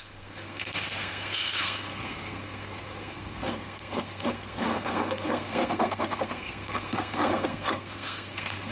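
Pen scratching on paper in many short strokes as it traces around a leather zipper pull tab, with a sharp click about half a second in.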